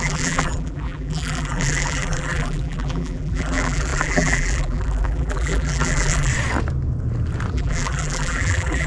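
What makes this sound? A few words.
fishing reel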